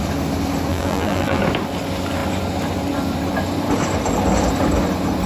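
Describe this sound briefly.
Heavy tracked earthmoving machinery at work: a Komatsu D85EX bulldozer's diesel engine runs steadily under load as it pushes rock and dirt, its steel tracks clanking and squealing, alongside a tracked excavator's diesel. Irregular sharp clanks and knocks of steel track and rock come throughout over the steady engine drone.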